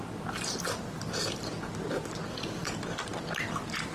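Close-up mouth sounds of a person chewing and biting spicy seafood: scattered wet smacks and soft crunches, with a few sharper clicks near the end.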